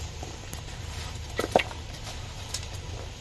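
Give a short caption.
Hands tossing cut raw mango pieces with salt and turmeric in a stainless steel bowl: a soft shuffle of fruit with a few sharp clicks of pieces against the metal.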